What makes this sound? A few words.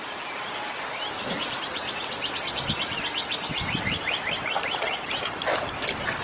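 bird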